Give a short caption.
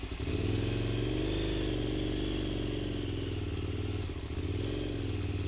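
KTM 990 Super Duke's 999 cc V-twin engine running steadily at low revs.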